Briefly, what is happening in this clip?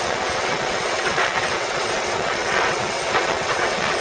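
Handheld butane blowtorch burning with a steady hiss as its flame heats a lead fishing weight, with a few faint ticks over it.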